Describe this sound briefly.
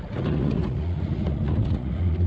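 Boat motor idling with a steady low hum under repeated knocks and clatters against the aluminium boat as a wire catfish net is hauled up by its rope.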